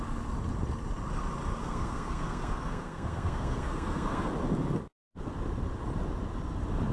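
KTM Duke motorcycle running at riding speed, a steady dense rumble with wind noise on the mic. The sound cuts out completely for a moment about five seconds in.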